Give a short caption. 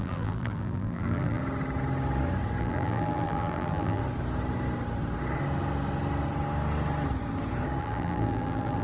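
Snowmobile engine running at a steady cruise with a constant high whine from the drive as it rides along a packed trail.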